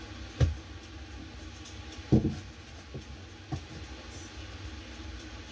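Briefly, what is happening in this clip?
Kitchen food-prep sounds: about eight scattered knocks and clunks of a raw chicken, pots and utensils being handled, over a steady low rumble.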